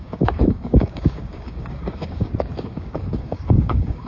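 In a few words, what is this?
horse hooves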